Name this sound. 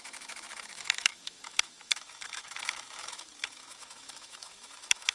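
hand tools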